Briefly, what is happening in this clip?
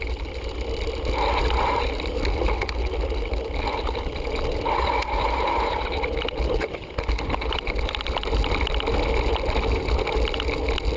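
Mountain bike rattling and jolting down a rough dirt trail, with frequent knocks and clatter from the bike and tyres running over soil and leaves, and a steady rumble of wind buffeting the camera microphone.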